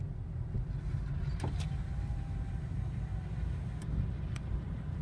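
Steady low rumble of a car's engine and tyres heard inside the cabin while driving, with a few light clicks and knocks.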